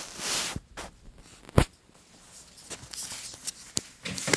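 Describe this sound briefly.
Handling noise from a small handheld camera being moved about: irregular rustling and scattered clicks.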